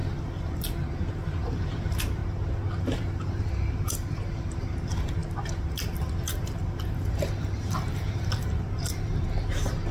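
Eating by hand and chewing: irregular sharp mouth clicks and smacks, over a steady low background hum.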